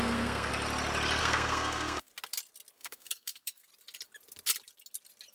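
A Grasshopper zero-turn mower's diesel engine running steadily as the mower drives, stopping abruptly a little over one and a half seconds in. After that come faint scattered clicks and knocks.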